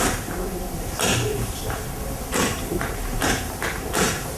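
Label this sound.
whiteboard eraser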